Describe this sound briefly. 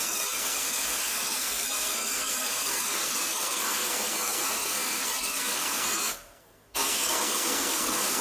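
Sandblast cabinet nozzle blasting abrasive onto the cast body of a Leytool hand drill.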